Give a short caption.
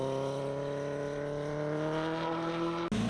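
Motorcycle engines, several bikes one after another, each revving up through the gears as it rides through a hairpin bend, the pitch climbing and dropping with each shift. The sound cuts abruptly from one bike to the next several times.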